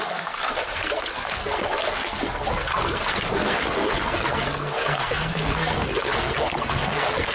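Water splashing and rushing along the hull of a fishing kayak as it is paddled, the paddle blades dipping on alternate sides; a dense, steady splashing with many small splashes. A faint low hum comes and goes in the middle.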